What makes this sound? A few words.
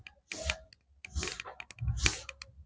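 blackboard eraser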